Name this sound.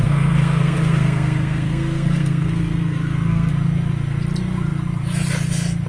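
engine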